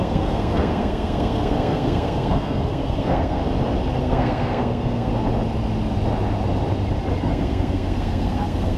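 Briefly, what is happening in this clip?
Honda CB600F Hornet inline-four motorcycle engine heard from the rider's position, dropping in pitch as the bike slows.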